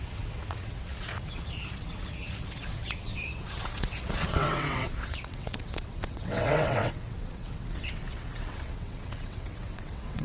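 Hissar ram bleating three times, a few seconds apart.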